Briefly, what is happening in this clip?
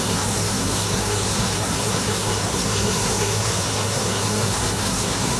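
Compact tractor and a tow-behind flail mower's own petrol engine running steadily together, loud and unbroken, while the mower's flails cut through long grass.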